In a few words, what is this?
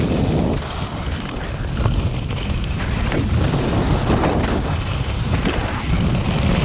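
skiing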